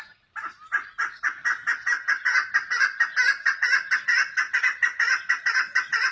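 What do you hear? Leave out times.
Female chukar partridge calling in a thin voice: long runs of quick, evenly repeated notes, in three bouts with short pauses between them.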